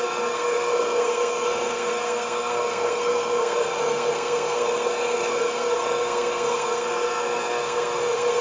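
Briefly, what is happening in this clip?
Small electric whisk motor running at a steady pitch as it beats eggs and sugar in a glass bowl.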